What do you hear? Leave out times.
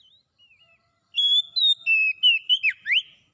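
Oriental magpie-robin singing.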